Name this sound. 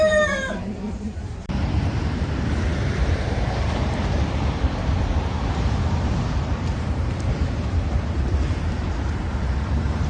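rooster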